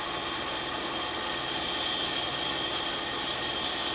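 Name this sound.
luggage handling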